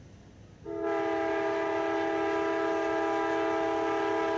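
Locomotive air horn on an approaching passenger train, sounded for the road crossing. It gives one long blast of several notes together, starting about a second in, over the low rumble of the train.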